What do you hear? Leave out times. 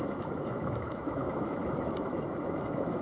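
Steady underwater rushing and bubbling from air venting out of the open-bottomed diving helmets.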